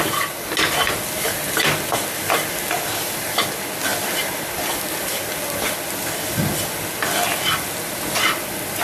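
Wooden spatula stirring diced carrots frying with ground spices in a non-stick kadai, with irregular light knocks against the pan over a faint sizzle.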